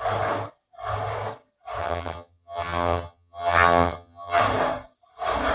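A breathy, sighing sound repeats evenly, a little more than once a second, with dead silence between each one. It sounds like a looped sound laid over the video, not sound from the room.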